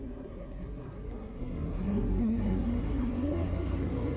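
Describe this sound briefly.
Bus engine and driveline heard from inside the passenger saloon while under way, the engine note rising as it pulls through the gears.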